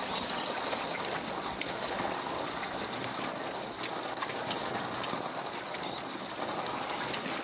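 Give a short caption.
Steady rush of running water.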